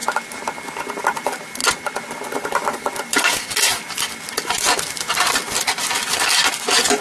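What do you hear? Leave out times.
Irregular clicks, taps and rattles as the Hasee Slikroad Q310N laptop's display assembly is handled and taken apart: hinges, brackets, the LCD panel and its back cover knocking and scraping on a wooden bench.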